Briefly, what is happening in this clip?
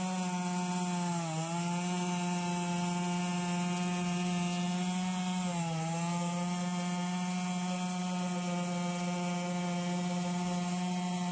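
Holzfforma G660 two-stroke chainsaw ripping eastern red cedar on a chainsaw mill, running flat out at steady high revs under load with a couple of brief sags.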